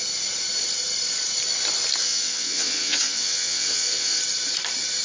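A few sharp metal clicks and taps as a plier-type valve spring compressor is worked loose and lifted off a valve spring on the cylinder head: one about two seconds in, a close pair a second later and two more near the end, over a faint steady hiss.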